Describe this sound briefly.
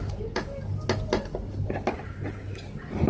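Kitchen knife cutting syrup-soaked revani in a glass baking dish, its blade clicking against the glass bottom in a few separate sharp ticks.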